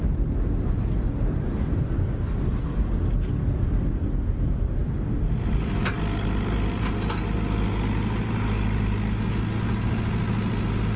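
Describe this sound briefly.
Komatsu PC75UU mini excavator's diesel engine running steadily as the machine digs and moves dirt, a continuous low drone.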